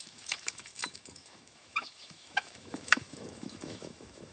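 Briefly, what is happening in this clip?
A wooden picket gate being unfastened and opened: its metal fastening clinks and rattles in a string of sharp clicks and knocks.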